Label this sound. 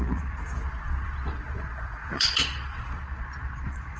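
clicker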